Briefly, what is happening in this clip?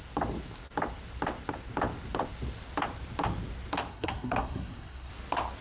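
Chalk tapping and scratching on a blackboard as a formula is written.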